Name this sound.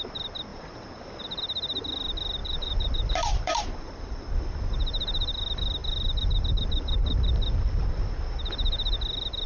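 insect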